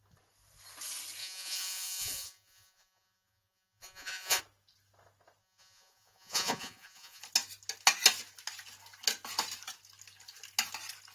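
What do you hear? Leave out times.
A metal spoon stirring chopped vegetables in a stainless steel pot.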